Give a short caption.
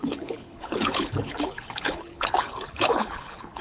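Water splashing against the side of a flats boat as a hooked tripletail thrashes at the surface right beside the hull, in an uneven run of splashes.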